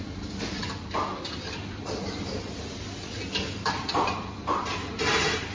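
Steel ladle scraping and knocking against a wok as a beef curry masala is stirred, in short irregular strokes with one sharp clink a little under four seconds in, over a steady low hum.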